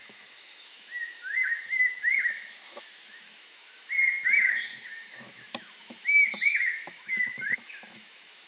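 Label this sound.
animal call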